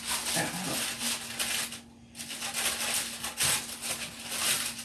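Rustling and small clicks of things being handled, with a sharper click about three and a half seconds in, over a steady low hum.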